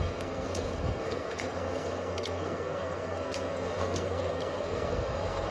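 A few short, sharp snips of hand pruning shears cutting thin twigs, spaced about a second apart, over a steady low hum.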